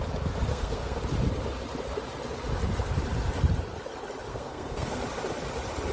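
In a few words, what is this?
stream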